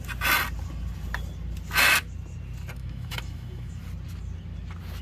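Nylon cord being pulled through metal grommets in carpet step covers: two short noisy pulls, about half a second and two seconds in, the second louder, with a few faint clicks between. A steady low hum runs underneath.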